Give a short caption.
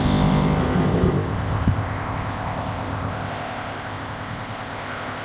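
A motorcade of police motorcycles, SUVs and a minibus driving past one after another through a roundabout, engines and tyres running steadily.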